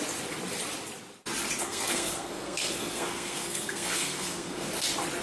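Water from a plastic bucket being emptied into a washbasin, a rushing splash that fades out. After a cut, floodwater is scooped off a wet floor into a bucket: a quieter water noise with two short sharp splashes, about two and a half and four and a half seconds in, over a faint steady hum.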